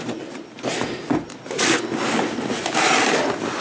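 Inner cardboard box being handled and its lid flap opened: a sharp click about a second in, then cardboard scraping and rustling that grows louder toward the end.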